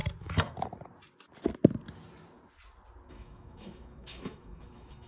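A handful of sharp knocks and clatters from objects being handled, loudest in a pair about one and a half seconds in, followed by faint rustling.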